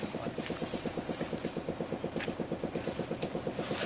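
A small engine running steadily at idle nearby, with a fast, even pulse, plus a few short knocks from handling near the middle and end.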